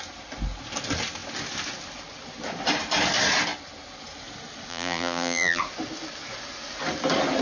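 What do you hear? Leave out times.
Kitchen cookware clinking and clattering at a gas stove: scattered sharp knocks of pans, lids and utensils.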